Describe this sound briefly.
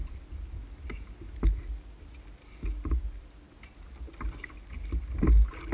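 Fishing kayak on open ocean: water sloshing against the hull and gusty wind rumbling on the kayak-mounted microphone, broken by several sharp knocks as gear strikes the kayak.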